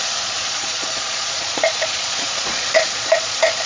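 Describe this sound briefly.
Lamb mince quietly sizzling as it browns in a pan, with light clicks from a shaker of lamb seasoning being shaken over it.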